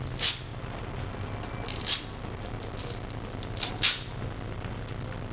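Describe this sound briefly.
A squeegee swiping across a vinyl flame graphic and its transfer film on a car hood: about five short, hissy swishes.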